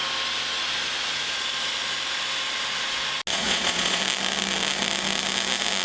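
A corded rotary tool running steadily at speed, sanding rust off a steel suspension pivot tube. About three and a half seconds in it cuts abruptly to MIG welding: a steady, slightly louder welding hiss with a low hum.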